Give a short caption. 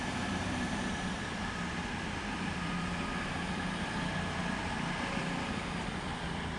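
CrossCountry Voyager diesel multiple unit passing, its underfloor diesel engines running with a steady low hum.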